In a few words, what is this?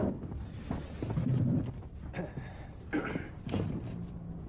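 door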